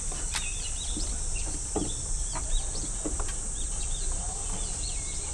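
Small birds chirping over and over in short high calls, over a steady low rumble, with one sharp click about half a second in.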